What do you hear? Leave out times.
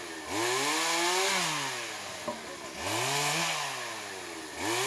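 Stihl MS 440 two-stroke chainsaw bucking felled logs, revved up hard and dropping back toward idle over and over, the engine note rising and falling in pitch with each cut.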